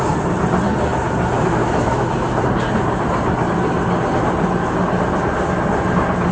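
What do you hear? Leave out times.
Singapore MRT train running at speed, heard from inside the cabin: a steady rumble of wheels on rail with a low hum underneath.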